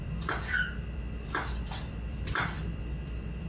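Kitchen knife slicing through mushrooms and striking a wooden cutting board: four sharp knocks about a second apart.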